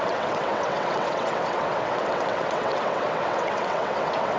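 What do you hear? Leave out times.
Steady rushing of a wide, fast-flowing river's current.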